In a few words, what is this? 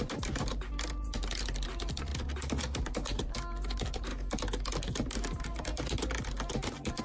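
keyboard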